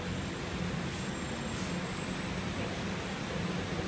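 Steady low background hum and rumble, like distant road traffic, with no pad strikes.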